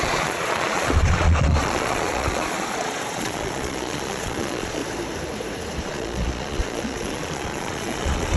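Creek water running and splashing, with a brief cluster of low bumps about a second in.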